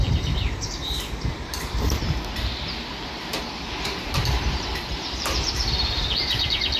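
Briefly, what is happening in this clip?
Small songbirds chirping.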